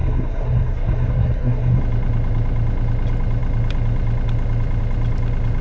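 Mini digger engine running steadily at a constant speed, with a regular low throb of about three or four pulses a second.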